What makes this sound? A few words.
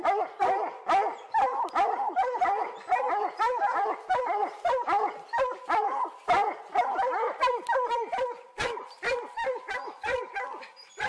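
dog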